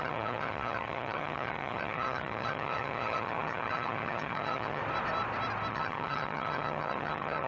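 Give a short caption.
Steady outdoor background noise with faint, repeated calls of distant birds running through it.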